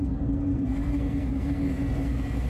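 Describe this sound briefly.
Bombardier Traxx BR 186 electric locomotive hauling a freight train at speed, heard from inside the cab: a steady hum over a rolling rumble of wheels on track.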